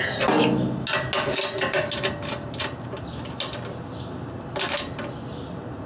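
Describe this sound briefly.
Socket ratchet clicking in quick runs, with pauses between, as the spring bolts on the exhaust flange between the B-pipe and front pipe are tightened.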